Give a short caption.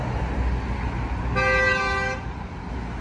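Steady rumble of city road traffic.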